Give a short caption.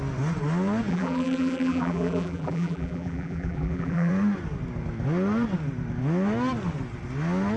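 Snowmobile engine revving up and down over and over as the sled is ridden through deep powder.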